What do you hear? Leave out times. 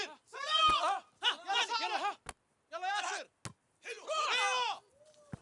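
Hands striking a volleyball.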